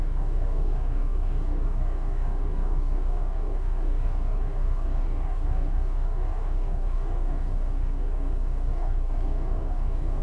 Soundscapes > Other
Car Volvo XC40 Int Start Run Stop Zoom H1n
Car, Int, Start, Run, Volvo, Stop, XC40